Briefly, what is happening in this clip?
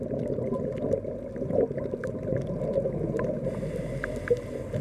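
Muffled underwater sound from a scuba diver's camera in its housing.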